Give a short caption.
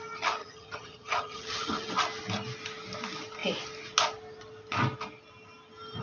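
Metal sieve scraped and knocked while blended sardine-bone liquid is strained through it into a pot, a thin stream of liquid dribbling through. Several sharp knocks.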